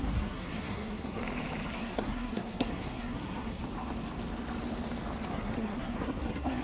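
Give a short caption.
Ford F-250 Super Duty's 6.7-litre Power Stroke V8 diesel running at low speed as the truck drives slowly through mud and puddles, a steady drone that wavers slightly in pitch. Wind buffets the microphone throughout.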